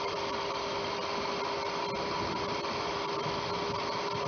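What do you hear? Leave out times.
Steady electrical whine and rumble of an EMU local train rolling slowly. Several fixed, unchanging tones sit over a noisy rumble.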